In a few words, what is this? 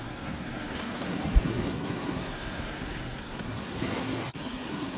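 wind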